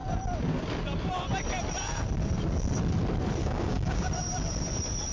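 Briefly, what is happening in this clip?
Riders yelling and whooping on a wooden roller coaster as it goes over the top and down, over the steady rumble of the train and heavy wind on the microphone.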